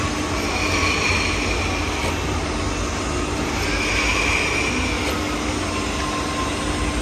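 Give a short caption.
Steady machinery noise in a metalworking workshop.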